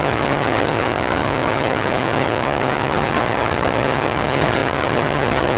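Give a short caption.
Steady rain falling on corrugated metal roofs, an even hiss of many drops with no single sound standing out.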